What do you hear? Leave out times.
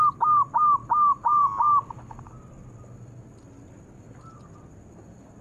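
Zebra dove (perkutut) cooing.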